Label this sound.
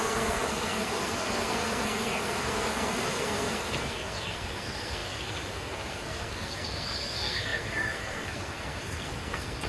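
bees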